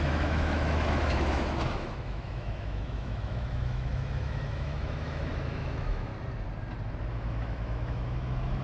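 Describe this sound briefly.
Diesel big rigs and road traffic passing at close range, with a steady engine drone.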